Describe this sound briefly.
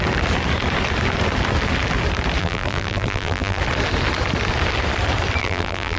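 Rain falling steadily: an even hiss dotted with many small drop ticks.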